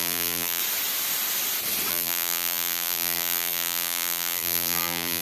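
Steady, even noise of a garment factory sewing floor, with industrial sewing machines running, and faint voices in the background.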